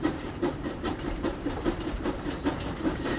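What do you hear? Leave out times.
Narrow gauge steam freight train running, with a dense clatter of wheels and cars.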